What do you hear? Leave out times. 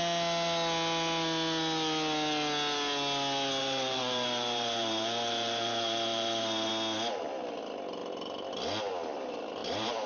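Holzfforma G366 two-stroke chainsaw (Stihl MS361 clone, stock HyWay cylinder kit) on a chainsaw dyno: it idles.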